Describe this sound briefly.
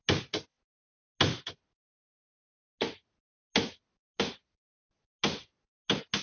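A pen stylus striking a writing surface during handwriting: about ten short, sharp taps at irregular intervals.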